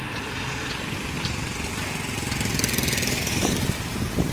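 Small engine running steadily with a low putter while riding along a street, with a few low knocks near the end.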